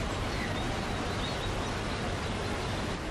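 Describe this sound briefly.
Outdoor rural ambience: a steady low hiss of open air with faint, scattered bird calls.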